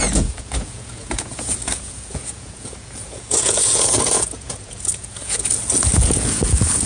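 Irregular rustling and crinkling handling noise with scattered clicks and soft low thumps, picked up by a phone's own microphone. A few short high chirps sound right at the start, and the rustling thickens about three and a half seconds in and again near the end.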